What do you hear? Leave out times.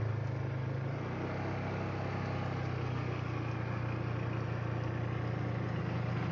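Motorcycle engine running steadily at a slow, even cruising speed.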